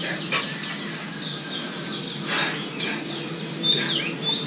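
Small birds chirping in short, quick calls over a steady high insect buzz, with three short sharp sounds.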